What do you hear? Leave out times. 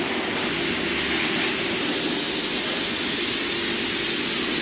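Pressure washer spraying water: a loud, steady hiss with a steady pump tone underneath.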